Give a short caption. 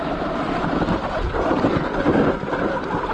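Wind buffeting the microphone over the rolling noise of a Sur Ron X electric dirt bike's tyres on loose rock. It is a steady rushing noise with no engine note.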